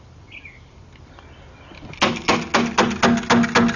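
CO2-powered HK USP airsoft pistol fired in quick succession, about eight sharp shots in two seconds, starting about halfway through.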